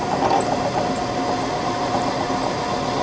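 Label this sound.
drill press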